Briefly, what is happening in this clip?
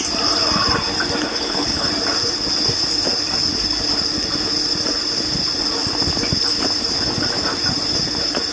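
Dishwasher in its wash cycle: the pump runs and the spray arms throw water against the plates and racks, a steady rattling spatter with a thin high whine over it.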